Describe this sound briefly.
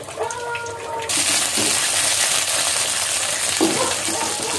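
Garlic frying in hot oil in a pan.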